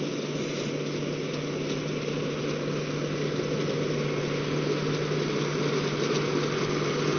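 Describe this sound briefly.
Deutz D130-06 tractor's air-cooled six-cylinder diesel running steadily as it pulls an International 82 combine harvesting spelt, together with the mechanical noise of the combine working. It grows steadily louder as the machines draw near.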